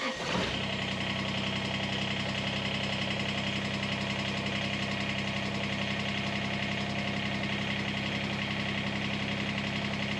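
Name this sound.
diesel engine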